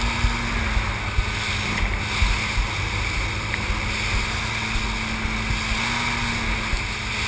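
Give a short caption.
Fast rescue boat running at speed.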